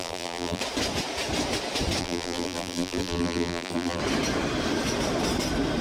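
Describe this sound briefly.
Narrow-gauge passenger train running, its wheels clattering steadily over the rail joints, with wind rush, heard from an open coach window.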